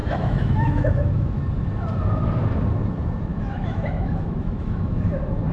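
Eli Bridge Scrambler amusement ride running at speed: a steady, dense low mechanical rumble from the spinning ride, with short high pitched sounds scattered over it.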